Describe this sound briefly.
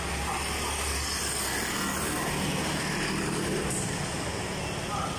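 Street traffic.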